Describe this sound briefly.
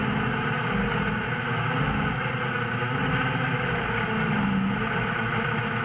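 FPV drone's electric motors and propellers buzzing steadily.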